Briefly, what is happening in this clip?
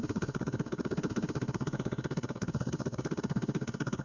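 Honda Vario scooter's single-cylinder four-stroke engine running through an aftermarket stainless NLK cone hi-mount exhaust.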